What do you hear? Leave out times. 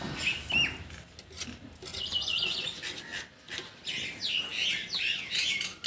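Small birds chirping over and over, mixed with light clicks and scrapes of thin aluminium wire being bent into rings by hand.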